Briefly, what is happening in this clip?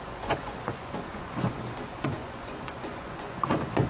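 Hand screwdriver backing out a long screw hidden under the pull handle of a door trim panel: a run of small irregular clicks and ticks.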